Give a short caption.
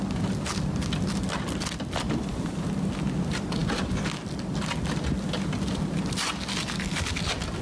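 Shoes and hands scuffing and knocking on clay roof tiles.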